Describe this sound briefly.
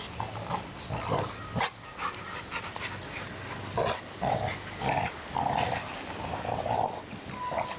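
Two yellow Labrador retrievers play-fighting, giving short, repeated bursts of growling and grunting as they wrestle and mouth at each other.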